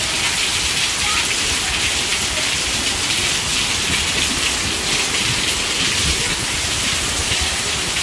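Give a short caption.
Steady rain falling: an even hiss of many small drops that keeps to one level, with no let-up.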